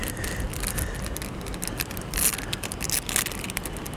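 A plastic blister pack being opened and handled to take out a small metal spoon lure: a run of small, irregular crackles and clicks.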